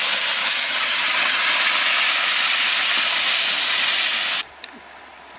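Liquid poured into a very hot, oiled wok, hissing and sizzling loudly as it boils up while a wooden spoon stirs it. The hiss starts suddenly and cuts off about four and a half seconds in.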